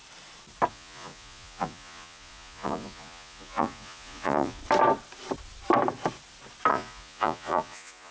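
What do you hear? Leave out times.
Pallet boards being handled and laid down: a long series of separate wooden knocks and clatters, wood on wood.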